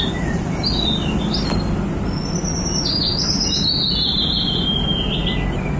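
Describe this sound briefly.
Small birds chirping and twittering in quick bursts of short calls, over a low steady background hum.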